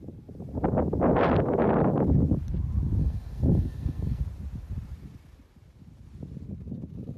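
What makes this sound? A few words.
skiing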